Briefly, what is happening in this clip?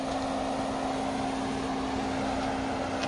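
Jeep Wrangler Rubicon's engine running steadily with a low hum.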